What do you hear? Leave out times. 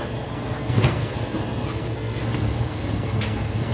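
Diesel railcar pulling away from a station, heard from the cab.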